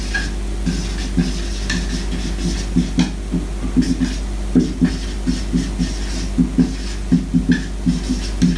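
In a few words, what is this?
marker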